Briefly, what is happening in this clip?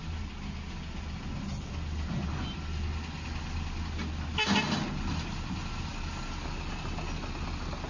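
Diesel engine of a working tracked excavator running steadily.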